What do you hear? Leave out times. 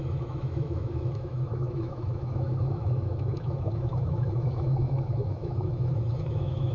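Muffled underwater sound from a submerged microphone: a steady low rumble.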